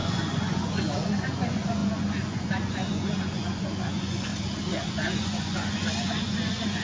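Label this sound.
vehicle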